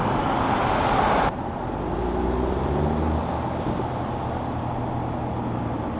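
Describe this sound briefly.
Heavy trucks' diesel engines running and passing in city traffic.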